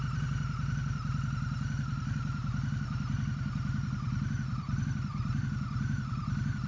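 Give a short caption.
2014 Harley-Davidson Night Rod Special's liquid-cooled V-twin running at a steady idle through aftermarket Vance & Hines exhausts.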